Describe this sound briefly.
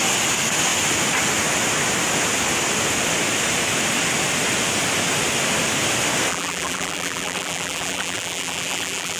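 Steady rushing of the waterfall and river, an even hiss with no change.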